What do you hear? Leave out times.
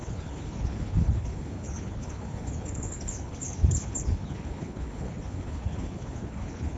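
Small birds chirping in quick, repeated runs of short high calls, over a low background rumble with occasional louder low bumps.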